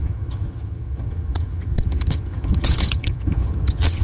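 A plastic CD case being handled: quiet at first, then a sharp click about two seconds in, followed by rustling and a run of small plastic clicks.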